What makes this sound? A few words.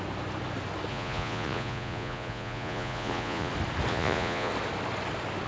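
ambient noise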